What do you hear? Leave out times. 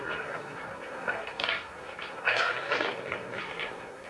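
Wooden balls rolling and clacking on a wooden marble run.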